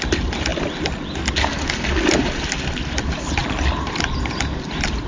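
Scattered light clicks and taps at irregular intervals over a low rumble of wind on the microphone, with a few short, faint high peeps.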